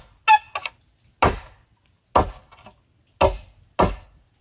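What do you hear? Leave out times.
A machete chopping into a green wooden pole on the ground.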